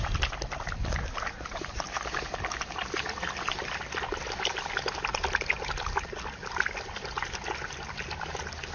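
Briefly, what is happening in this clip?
German Shepherd puppies lapping water from a plastic bucket: a steady, dense run of small wet clicks and splashes.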